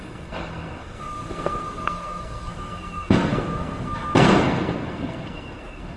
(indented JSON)
{
  "title": "Ridgewood, Queens - 4th of Juy Celebration in Ridgewood, Queens",
  "date": "2017-07-04 21:00:00",
  "description": "This recording is a soundwalk around the Ridgewood, Queens neighbourhood during the celebration of the 4th of July 2017. Lots of families gathered in the streets having barbecues and throwing fireworks. In each corner of the neighboorhood hundreds of small fireworks were bursting just above our heads. Ridgewood sounded like a war zone if it were not for the laughing and enthusiasm of everyone celebrating.\nRecorded with Zoom H6\nCarlo Patrão",
  "latitude": "40.70",
  "longitude": "-73.91",
  "altitude": "27",
  "timezone": "America/New_York"
}